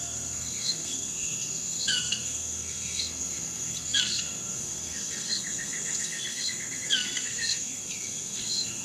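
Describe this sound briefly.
Costa Rican rainforest ambience: a steady high-pitched insect drone.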